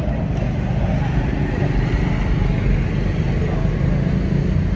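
Steady low background rumble with faint voices.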